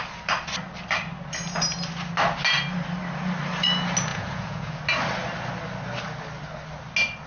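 Steel shovel and tools scraping and clinking against a steel sand-casting flask as moulding sand is shovelled in and packed: a string of sharp clinks and scrapes, a few of them ringing briefly, the loudest about two and a half seconds in.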